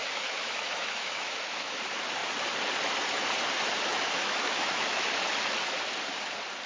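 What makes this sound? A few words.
waterfall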